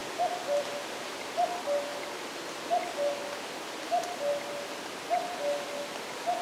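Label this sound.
cuckoo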